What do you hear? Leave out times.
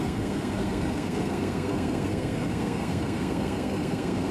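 Steady cabin noise inside a Boeing 757 during the descent on approach to landing: a low, even drone from the jet engines and the air rushing past the fuselage, with a faint steady high whine above it.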